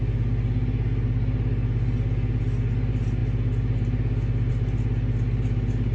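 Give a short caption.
A steady low hum, with faint snips of scissors cutting hair.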